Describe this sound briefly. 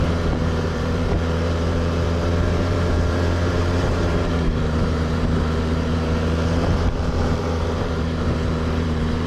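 Quad bike (ATV) engine running while riding.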